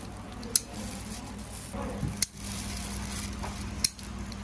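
Three sharp metallic clicks of kitchen utensils, spaced more than a second apart, over a steady kitchen background with a faint hum.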